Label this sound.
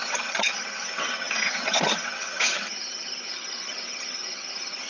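metal clinks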